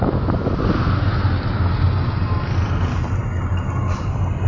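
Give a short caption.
Road and wind noise from a moving car, with wind buffeting the microphone held out of the window.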